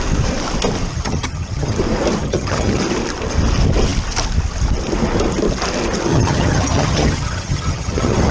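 A double sculling boat being rowed: wind rumbling on the microphone over the splash and rush of water, swelling with each stroke every few seconds, with scattered sharp clicks and knocks from the oars and their oarlocks.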